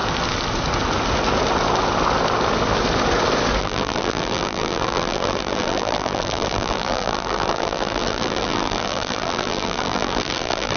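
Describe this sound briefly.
Dry brush and grass burning at close range: the steady, crackling rush of a wind-driven flame front, with a low engine drone underneath.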